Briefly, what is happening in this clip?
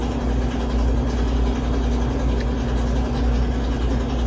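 52-inch Hunter Caicos ceiling fan running steadily, a constant motor hum under the whoosh of the spinning blades. The fan has a bad capacitor, which leaves it turning slower than it should.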